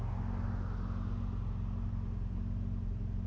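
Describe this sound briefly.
Steady engine and road drone of a car being driven.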